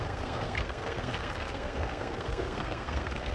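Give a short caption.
Heavy wind rush buffeting the microphone on a motorcycle at highway speed, with the engine running steadily underneath.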